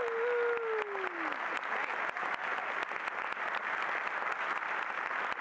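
Audience applauding steadily, a dense patter of many hands clapping. In the first second or so, one voice calls out a brief falling cry over the clapping.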